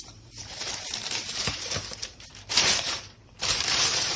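Plastic carrier bag rustling and crinkling as it is handled and wrapped around a pot, in loud bursts over the second half with a brief pause between them.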